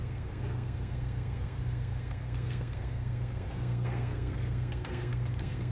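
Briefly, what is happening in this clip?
Steady low-pitched hum with a few faint brief clicks.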